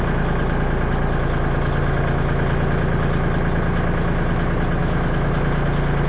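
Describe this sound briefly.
Kubota L2501 tractor's three-cylinder diesel engine running steadily while the tractor handles a square hay bale on its front loader.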